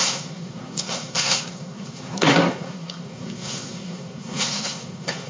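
Baking tray and paper being handled at the stovetop: scattered short rustles and clicks, with one louder knock about two and a half seconds in.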